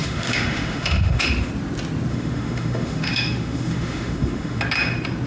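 Steel hand tools and small metal parts clinking as they are picked up and set down: a wrench handled at the engine, with light metallic clinks in a few small groups, about a second and a half apart early on, then a pair a little past halfway and another pair near the end.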